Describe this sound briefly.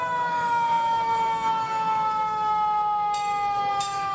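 Antique fire truck's siren sounding one long tone that slowly falls in pitch.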